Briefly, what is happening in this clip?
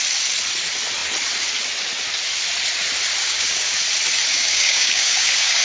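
Steady rushing of a small waterfall and stream cascading over rock ledges, an even hiss throughout.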